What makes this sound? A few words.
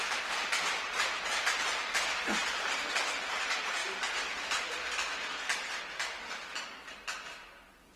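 crowd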